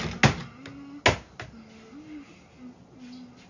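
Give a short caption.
A voice humming a low, wavering, wordless tune on a home voice-memo recording, broken by a few sharp taps or knocks.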